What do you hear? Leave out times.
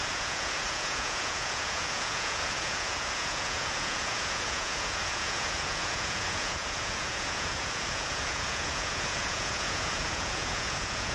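A model jet's factory turbojet of 8 kg thrust running at steady power in flight, heard from a camera mounted on the airframe just ahead of the exhaust: a loud, even rushing noise with a strong high hiss and airflow over the microphone.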